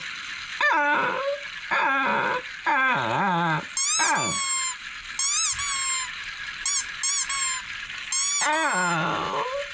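Shih Tzu vocalizing in a string of about nine whining, yowling calls with short gaps between them, each sliding up and then down in pitch, some short and some drawn out over most of a second.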